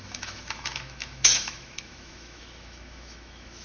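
Wax crayon colouring on paper over a hard tabletop: a run of short scratchy strokes and taps in the first two seconds, the sharpest about one and a half seconds in, then fainter.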